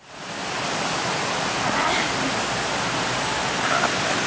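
Steady, even rushing of flowing water that fades in quickly at the start and then holds level.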